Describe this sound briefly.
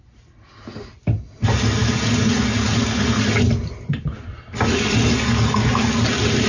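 A few faint strokes of a straight razor on stubble.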